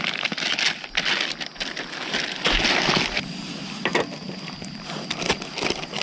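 Clear plastic zip-lock bag crinkling in bursts as it is handled, with a few sharp clicks.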